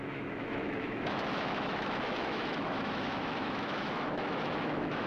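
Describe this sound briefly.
Propeller-driven WWII warplane engines droning, a dense steady roar with a faint engine pitch.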